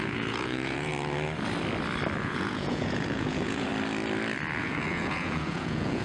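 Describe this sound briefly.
Several motocross dirt bikes' engines racing on the track, revving hard and easing off, their pitch climbing and dropping with the throttle as they pass.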